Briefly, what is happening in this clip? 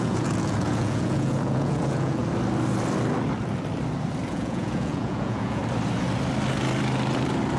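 A full field of street stock race cars racing, many engines at full throttle together.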